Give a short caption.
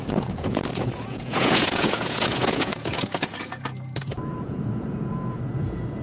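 A car crash.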